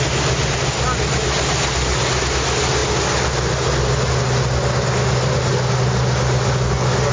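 A boat's engine running steadily under way, a constant low hum, with a rush of wind and wake water over it.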